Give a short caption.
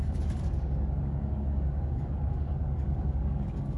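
Scania Irizar Intercentury coach's diesel engine running under way, heard from inside the bus.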